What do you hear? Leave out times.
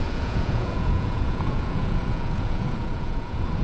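Bajaj Pulsar NS 200's single-cylinder engine running steadily under way, with a thin steady whine over a dense low rumble of wind on the microphone.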